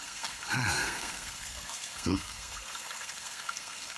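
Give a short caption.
A person's breathing.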